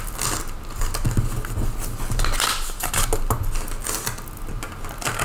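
Small clicks and rustling as a two-strand faux-pearl necklace is taken out and handled, with one sharper click about two and a half seconds in.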